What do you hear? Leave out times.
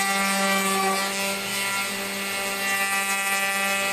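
DIY CNC router spindle running at 12,000 rpm with a steady whine.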